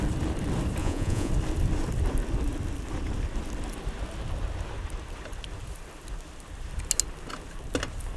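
Outleap Hercules fatbike's wide tyres rolling over packed snow, with wind buffeting the handlebar camera's microphone into a steady low rumble. A few sharp clicks come near the end.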